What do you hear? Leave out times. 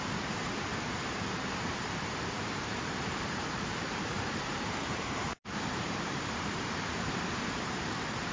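Fast white-water mountain river rushing over rocks, a steady, dense roar of water.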